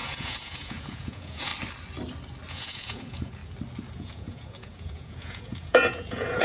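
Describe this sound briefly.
Egg frying in oil on a flat griddle, sizzling steadily.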